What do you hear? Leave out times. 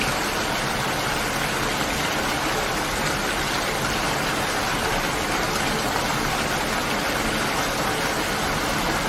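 Steady rainfall: an even, unbroken hiss of rain with no single drops standing out.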